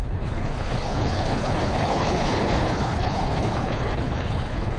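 Wind rushing over the microphone of a camera mounted on a hang glider's control frame in flight just after launch: a loud, steady rush of air.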